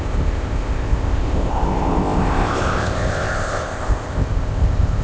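Wind rushing over the microphone of a fixed-gear bike riding along a city street, over a steady low rumble of traffic. A rush of noise swells and fades about one and a half to three and a half seconds in.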